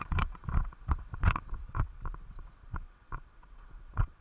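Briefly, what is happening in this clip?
Footsteps on a concrete floor with a body-worn camera jostling.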